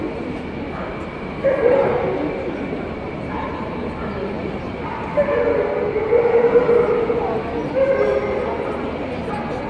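A dog barking and yipping, in a short burst about one and a half seconds in and again through the middle of the stretch into its later part, over background chatter.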